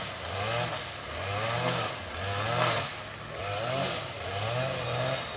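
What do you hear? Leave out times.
A vehicle engine revving.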